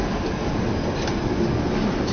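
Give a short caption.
Steady low rumble of a moving vehicle heard from inside, with a few faint ticks.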